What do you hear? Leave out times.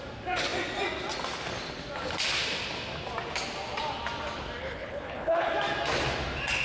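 Ball hockey play: plastic ball and sticks clacking on the dry arena floor and knocking against the boards, with players calling out, echoing in a large arena.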